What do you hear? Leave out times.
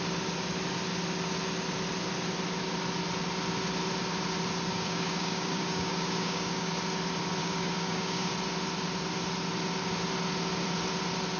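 Bus engine and tyre noise heard from inside the cabin while the bus drives at a steady speed: a loud, unchanging drone with a constant hum.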